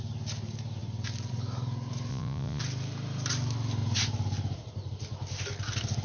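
A small engine running steadily with a low, pulsing note that dips briefly about four and a half seconds in, with scattered clicks and scrapes over it.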